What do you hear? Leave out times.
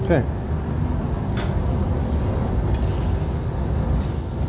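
Sockeye salmon searing in a little oil in a hot pan, sizzling steadily over a low kitchen rumble.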